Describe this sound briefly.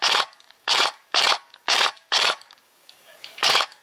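Airsoft electric rifle, an ASG Scorpion EVO, firing about ten short bursts in quick succession.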